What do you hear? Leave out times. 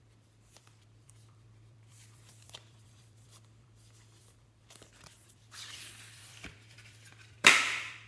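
Handling of a cardboard eyeshadow palette.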